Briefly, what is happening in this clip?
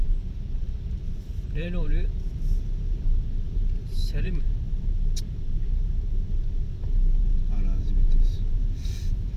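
Car cabin rumble from the tyres rolling over a cobblestone road: a steady low drone, with faint voices now and then.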